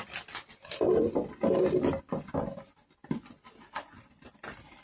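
Meat cutlets frying in oil in a non-stick pan, crackling and spitting steadily. There are two louder clatters about one and two seconds in as a glass lid goes onto the pan, and the crackling is quieter from about three seconds on.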